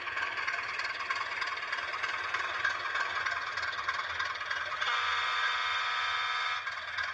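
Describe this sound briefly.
Sound decoder of an H0-scale model of a Czech class 751 'Bardotka' diesel locomotive playing a running diesel engine through its small speaker as it hauls a freight train.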